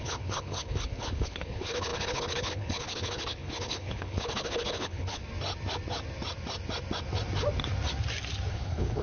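Sandpaper rubbed by hand over a bamboo bottle's flat facets, a quick back-and-forth scraping of several strokes a second with a few longer continuous passes.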